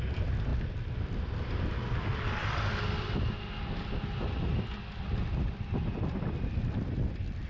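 Wind buffeting a handlebar-mounted GoPro's microphone and a bicycle's tyres rumbling and rattling over brick pavers as it rides. A swell of hiss rises and fades about two and a half seconds in.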